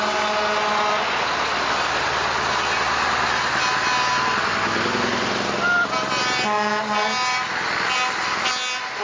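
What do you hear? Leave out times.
Truck air horns sounding again and again over the diesel engines of passing lorries.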